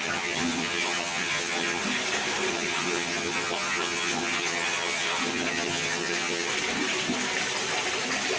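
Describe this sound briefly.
Water running steadily into a bathtub while a dog is being washed in it.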